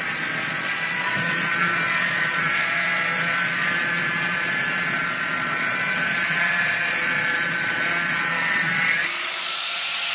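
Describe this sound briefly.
Angle grinder running steadily with a whine and hiss as it grinds titanium.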